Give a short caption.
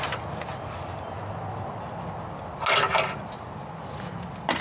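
Scattered metallic clinks, knocks and clicks of hand tools and the oxygen sensor and its wiring being handled, a few of the louder clinks ringing briefly.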